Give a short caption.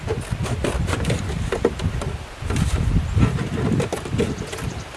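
Thin plastic juice jug being handled and flexed, giving a string of irregular sharp clicks and crackles, over a low rumbling background.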